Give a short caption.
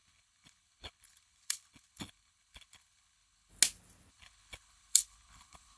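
Slightly damp, resin-rich Nordmann fir branches burning on a bed of embers.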